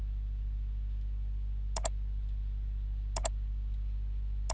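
Computer mouse button clicking three times, each a quick press-and-release pair, about a second and a half apart, over a steady low hum.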